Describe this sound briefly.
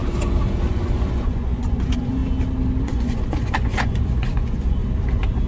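Van engine idling, a steady low rumble heard from inside the vehicle.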